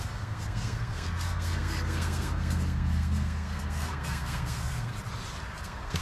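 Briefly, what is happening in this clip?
Microfiber towel rubbing and wiping across a leather car seat, a soft scratchy rubbing with small clicks.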